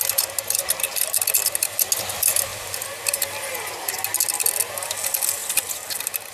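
Hand ratchet wrench clicking in quick irregular runs, with small metal clinks from the exhaust header pipe and its flange nuts being tightened onto a motorcycle engine's exhaust port.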